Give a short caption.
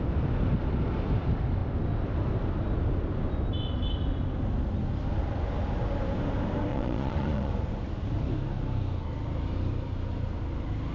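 Street traffic: a steady low rumble of vehicle engines, their pitch rising and falling as they pass.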